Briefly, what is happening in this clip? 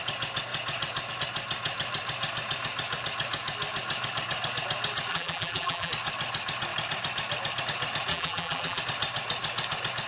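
A scratch-built 155cc four-stroke, water-cooled single-cylinder engine, made largely from smelted beer-can aluminum, running steadily at idle.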